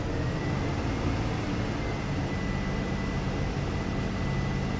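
Car engine running steadily at raised revs, about 2,000 RPM, with a faint, steady high whine over it. The engine is making only about 8 PSI of fuel pressure, which the mechanic puts down, probably, to a clogged fuel filter or a failing fuel pump.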